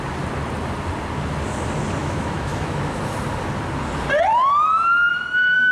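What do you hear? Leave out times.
Street traffic.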